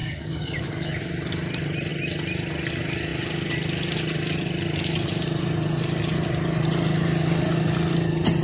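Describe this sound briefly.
A low, steady engine hum grows gradually louder.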